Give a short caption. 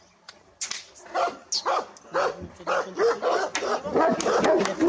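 Romanian Raven Shepherd Dogs (ciobănesc corb), large black dogs, barking over and over.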